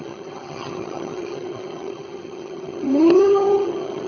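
A child's short closed-mouth "mmm" while tasting food, rising in pitch about three seconds in, over a steady faint hum.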